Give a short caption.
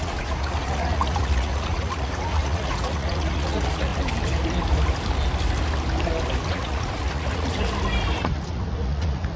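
Small woodland creek flowing, a steady trickling rush of water spilling past a fallen log and debris.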